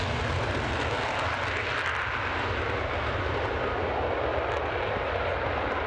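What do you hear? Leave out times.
RAF Nimrod's four Rolls-Royce Spey turbofans at takeoff power on the takeoff run.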